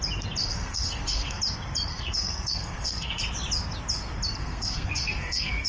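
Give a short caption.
A small bird chirping.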